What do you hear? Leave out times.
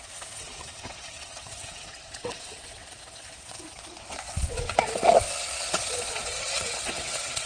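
Diced potatoes frying in oil in a metal pot over a wood fire, with a steady sizzle.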